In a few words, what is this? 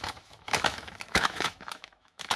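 plastic bag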